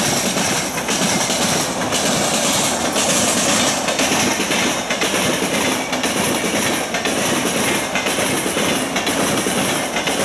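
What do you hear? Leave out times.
Passenger coaches of an express train rushing past at speed: a loud rush of wheels and air with a regular clatter of wheels over rail joints.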